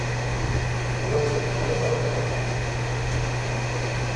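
Steady low hum and hiss of the room and recording, unchanging throughout.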